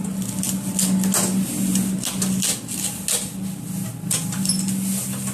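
Irregular sharp plastic clicks and taps, about half a dozen, as thin CCFL backlight tubes are unclipped from the plastic lock holders of an LCD TV backlight panel, over a low steady hum.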